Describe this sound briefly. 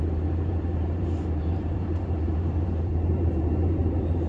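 Steady cabin noise of a jet airliner in cruise, heard from inside at a window seat: a loud, even low drone of the turbofan engines and rushing air.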